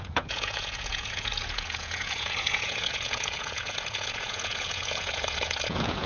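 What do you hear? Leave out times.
Chunks of carrot, potato and green pepper dropped by hand into an empty metal cooking pot: a quick, uneven series of sharp knocks and clunks.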